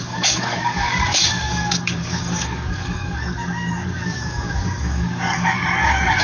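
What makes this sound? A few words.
rooster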